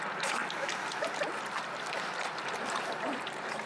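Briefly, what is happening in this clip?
A litter of vizsla puppies lapping and slurping liquid from shallow metal pans, many quick wet laps overlapping into a steady busy patter.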